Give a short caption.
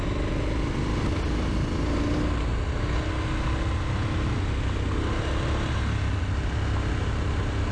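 Adventure motorcycle's engine running steadily as the bike rides a gravel dirt road, its pitch drifting slightly with the throttle, over a heavy low rush of wind and road noise.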